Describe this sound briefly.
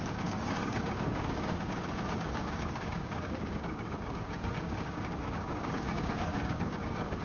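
Boat's outboard motor idling steadily, mixed with wind and water noise.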